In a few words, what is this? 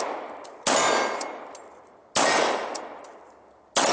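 pistol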